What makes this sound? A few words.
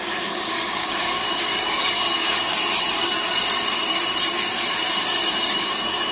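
nail drill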